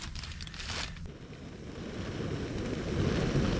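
A few short rustles, then a canister gas camping stove burner running steadily under a frying pan, with a rushing sound that grows louder through the second half.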